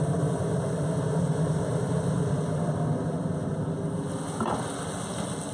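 A carbon-steel wok of stir-fried shredded potatoes being scraped out onto a plate with a metal wok spatula, over a steady low rushing noise. There is one sharp clink of the spatula on the wok about four seconds in.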